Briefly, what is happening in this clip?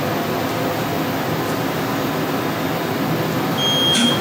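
Steady hum of ventilation and equipment fans.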